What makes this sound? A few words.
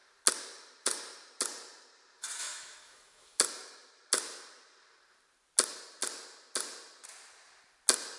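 airsoft gun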